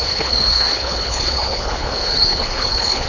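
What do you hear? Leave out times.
Insects trilling in a steady, high-pitched drone.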